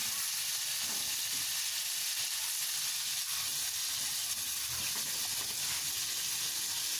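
Shrimp frying in hot oil in a wok, a steady sizzle.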